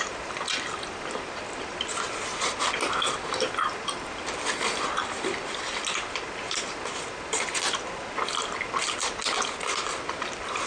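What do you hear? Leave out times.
Waxed-paper wrapper of a Tootsie Roll crinkling as it is twisted and pulled open by hand: irregular crackles and sharp little clicks.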